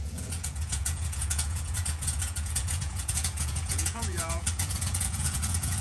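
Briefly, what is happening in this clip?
Car engine running with a deep, steady exhaust rumble.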